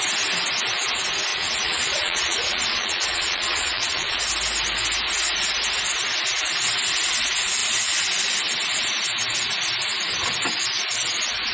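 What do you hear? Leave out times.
Red-hot metal ball sizzling as it melts down into a block of ice: a steady hiss of meltwater flashing to steam.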